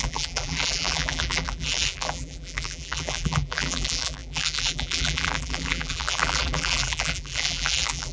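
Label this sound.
paper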